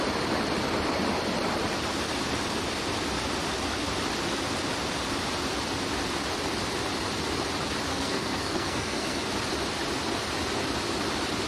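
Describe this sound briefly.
Stream water rushing, a steady even rush that does not let up.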